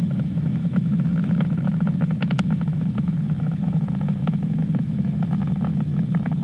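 Falcon 9 first stage's nine Merlin 1D engines during ascent, heard as a steady low rumble with scattered faint crackles.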